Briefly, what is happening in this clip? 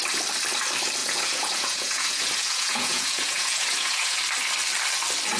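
Breaded pork cutlets (tonkatsu) deep-frying in oil in a pan: a steady sizzle and crackle, with a few light knocks of metal tongs as the cutlets are turned.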